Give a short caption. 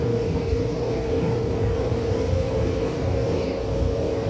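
Seibu 2000 series electric train running between stations, heard from inside the car: a steady rumble of wheels on rail with a steady whine from the traction motors and gears.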